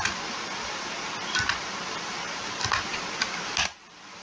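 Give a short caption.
Computer keyboard typing.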